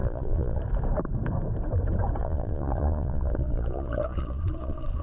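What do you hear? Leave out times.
Low rumble of wind and water around a boat on the sea.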